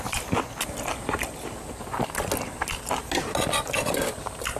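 A person chewing a mouthful of spicy raw goby salad with vegetables close to the microphone: irregular short crunches and wet clicks.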